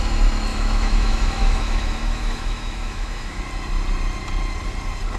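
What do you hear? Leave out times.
Can-Am ATV engine running as it rides along a dirt trail.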